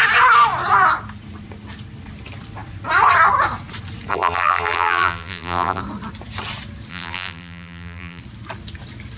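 Cats fighting, with three loud bursts of yowling and screeching and a fainter one after: a mother cat defending her kittens against another cat.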